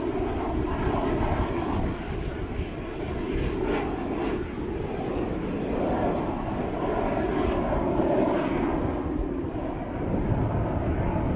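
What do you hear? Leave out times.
Kawasaki T-4 jet trainers flying over, their turbofan engines making a loud, continuous jet roar whose tone sweeps and shifts as they pass.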